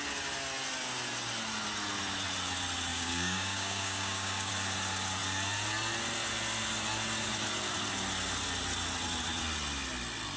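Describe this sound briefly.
Peugeot 103 moped's 49cc two-stroke engine running and being revved up and down several times, its pitch rising and falling.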